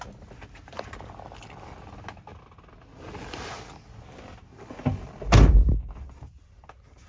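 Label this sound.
thump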